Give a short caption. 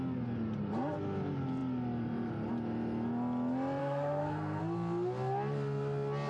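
Porsche 718 Cayman GT4's flat-six engine pulling through the gears under load.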